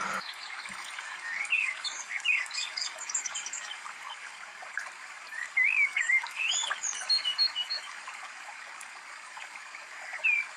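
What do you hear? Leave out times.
Many small birds chirping and calling over a steady hiss of running water.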